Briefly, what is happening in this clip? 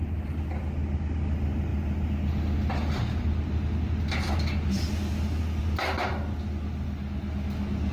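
Heavy dump truck's diesel engine running steadily while the tipper body is raised, with several short sharp sounds over the drone.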